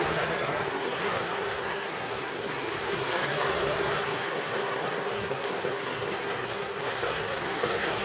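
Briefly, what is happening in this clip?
Ocean surf breaking and washing up a sandy beach: a steady rushing that swells and eases with each wave.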